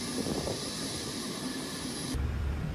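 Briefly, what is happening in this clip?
Jet airliner noise: a steady whine with a high tone as the plane stands on the apron.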